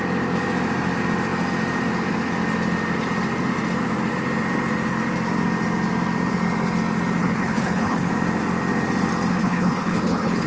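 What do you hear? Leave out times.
Blue compact loader tractor's engine idling steadily, an even hum that holds the same pitch throughout.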